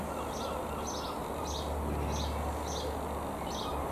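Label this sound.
light aircraft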